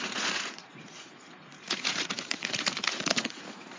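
Handling of cardstock and a plastic spoon on a tabletop: a short rustle, then from about halfway through a quick run of small clicks and crackles.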